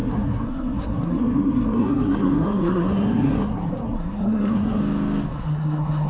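Straight-piped BMW E92 M3's 4.0-litre V8, heard from inside the car, pulling with its pitch slowly rising for a couple of seconds. The note dips about three and a half seconds in, picks up briefly, then settles to a steady lower drone near the end.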